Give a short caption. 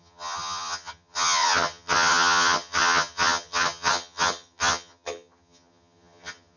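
Cordless impact driver running in several short bursts as it drives fixing screws, its motor whine rising and falling as it spins up and slows. The bursts come in three groups, with quiet gaps between.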